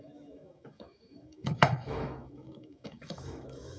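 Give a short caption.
A few sharp clicks and scrapes of a steel setting tool pressing the bezel of a silver ring around its stone.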